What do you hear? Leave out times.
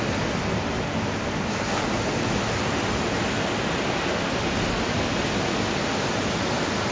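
Ocean surf.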